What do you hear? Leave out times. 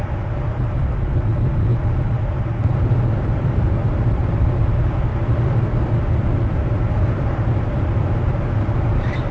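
Steady low wind rumble buffeting an outdoor webcam microphone.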